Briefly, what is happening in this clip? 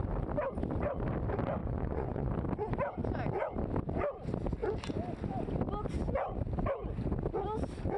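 Dogs yipping, barking and whining as they play in shallow surf, over a steady rumble of wind on the microphone.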